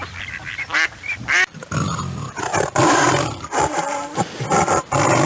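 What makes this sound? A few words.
goose, tiger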